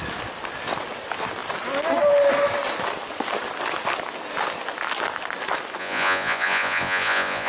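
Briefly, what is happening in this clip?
Footsteps crunching on a gravel track.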